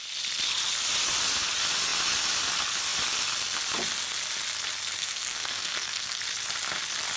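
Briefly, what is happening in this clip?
Frozen chopped spring onions sizzling in hot oil in a wok.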